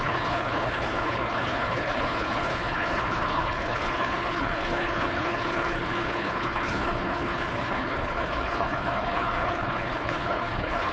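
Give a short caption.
Steady mechanical drone of an underground parking garage: a low rumble with several unchanging hums held through it, from the garage's building machinery.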